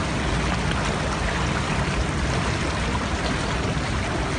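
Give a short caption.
Shallow, fast-flowing rocky stream rushing over stones, a steady loud wash of water.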